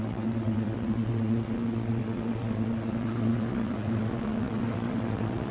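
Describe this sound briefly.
Steady hum of supermarket refrigerated display cabinets, a constant machine drone with several steady tones.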